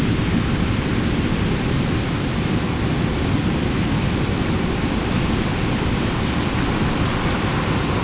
Soundscapes > Nature
waves move pebbles - montana de oro- 01.02.24
Waves roar in the distance and break against the shore, caressing pebbles of shale. Montaña de Oro, California Recorded with Zoom H6 xy or ms mic I don't remember which
field-recording, ocean, pebbles, waves